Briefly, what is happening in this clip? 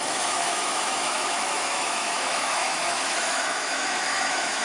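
Electric motors driving the arm of a 3D-printed RC scale excavator, running with a steady whirring buzz as the boom and arm move.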